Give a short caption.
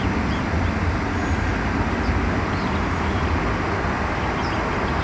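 Steady low outdoor rumble, with a few faint bird chirps.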